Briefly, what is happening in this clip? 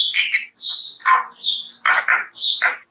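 Knife and fingers on a china plate as fried French toast is cut and moved about: a string of short scrapes and clicks, with high chirp-like sounds between them.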